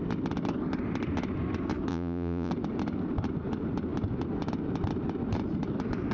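Fireworks going off: a rapid run of sharp bangs and crackles, several a second, over a steady loud low rumble.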